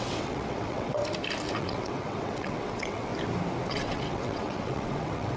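Liquids being poured into a tall plastic cup, ending with fresh milk poured from a plastic bottle onto a red syrup layer: a soft, steady pour. A single sharp click sounds about a second in, and a few lighter ticks follow.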